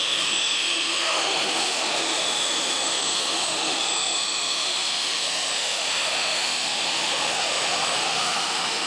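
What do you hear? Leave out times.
North American Rockwell OV-10 Bronco's twin turboprop engines running as it taxis: a steady loud high whine over propeller noise, drifting slightly in pitch as it goes by.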